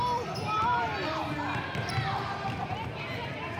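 Basketball being dribbled on a gym's hardwood floor during a youth game, repeated low bounces under the voices of players and spectators.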